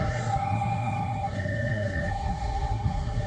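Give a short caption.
A level-crossing warning alarm repeats a two-tone chime over the drone of an approaching diesel locomotive.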